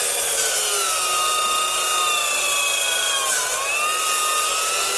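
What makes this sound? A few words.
miter saw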